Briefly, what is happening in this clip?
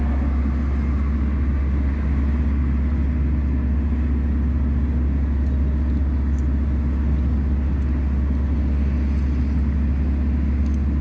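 Steady low rumble of engine and road noise from a car driving along a city road.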